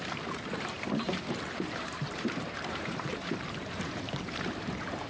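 Water splashing and lapping as a dragon boat's paddles dip and pull, heard as a run of small, irregular splashes over a steady wash.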